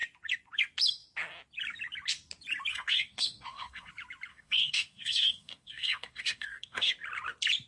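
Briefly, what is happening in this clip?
Pet budgerigars warbling and chattering without a break: a busy, quick run of high chirps, clicks and squeaky notes.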